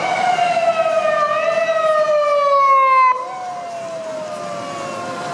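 Japanese police patrol car's siren wailing on an emergency run, its pitch sliding slowly downward. A little over two and a half seconds in it breaks off sharply and comes back quieter, again falling in pitch.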